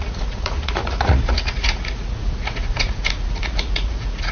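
Light, irregular clicking and tapping as two small 10 mm bolts are picked from a metal parts tray and set by hand into a lawnmower's plastic air box cover.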